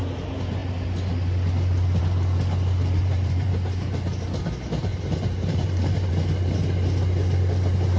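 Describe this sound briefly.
MBTA push-pull commuter train rolling past on its coaches, with a steady low drone from the F40PH-3C diesel locomotive pushing at the rear that grows louder as the locomotive nears.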